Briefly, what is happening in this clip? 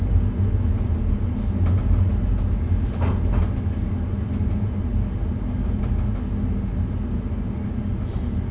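Steady low rumble inside the driver's cab of an NS VIRM double-deck electric train, with a few faint clicks.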